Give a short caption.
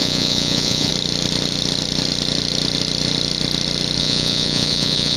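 Gas snowblower engine running steadily under load while the machine clears deep snow and throws it out of its chute.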